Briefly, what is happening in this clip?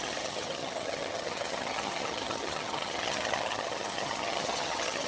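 A fishing boat's engine running steadily at idle under an even hiss.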